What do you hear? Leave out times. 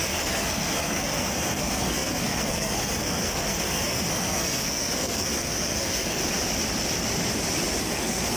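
Rapids of a rocky river.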